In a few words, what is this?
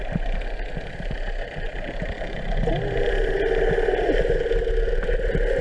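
boat engine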